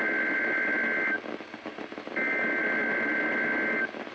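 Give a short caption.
NOAA Weather Radio SAME data bursts over a weather radio's speaker: three short two-tone warbling bursts.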